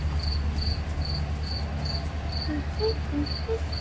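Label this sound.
cricket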